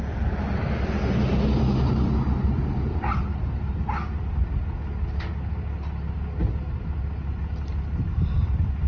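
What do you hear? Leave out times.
Street traffic.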